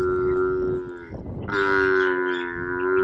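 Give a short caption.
Water buffalo lowing in five drawn-out, steady-pitched calls.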